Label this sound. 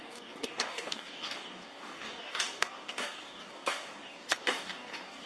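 handling noise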